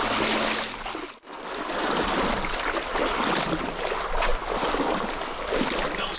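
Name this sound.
stream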